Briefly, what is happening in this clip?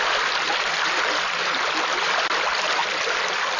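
River water flowing and lapping close by.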